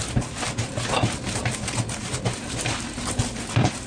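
Hands kneading soft bread dough in a bowl, working chopped garlic in: irregular soft thuds and light clicks, with the loudest thump near the end.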